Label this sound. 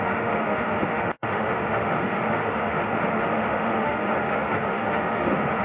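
machine drone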